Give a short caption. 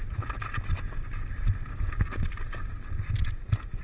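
Mountain bike descending a snow-covered trail: a steady wind rumble on the helmet-camera microphone, with tyres crunching through snow and many short knocks and rattles from the bike over bumps.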